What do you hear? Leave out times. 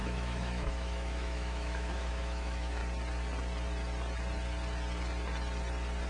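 Steady electrical mains hum with its overtones, over a layer of hiss.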